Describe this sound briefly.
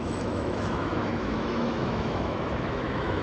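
Roadside traffic noise.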